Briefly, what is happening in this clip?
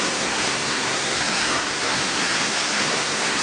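Tall waterfall pouring down a rock face into its plunge pool: a loud, steady rush of falling water.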